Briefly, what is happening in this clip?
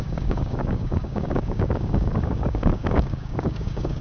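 Tuk-tuk under way on a rough dirt road: a steady low engine drone under constant irregular rattling and knocking as the carriage bumps along.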